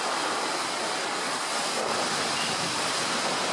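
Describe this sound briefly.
Heavy typhoon rain with wind, a steady rushing noise.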